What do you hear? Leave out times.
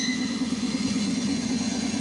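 ER9T electric multiple unit pulling away: a steady low hum.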